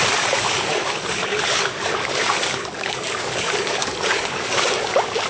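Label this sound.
water splashing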